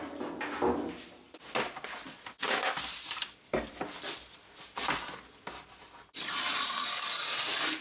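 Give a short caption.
Knocks, clatter and scraping as a sheet of scrap metal and hand tools are handled and marked out on a workbench, in separate bursts with quiet gaps between them.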